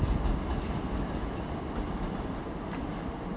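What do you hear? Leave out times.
Hankyu electric trains running away over the station throat's pointwork, a dense low rumble with scattered clicks that slowly fades as they pull away.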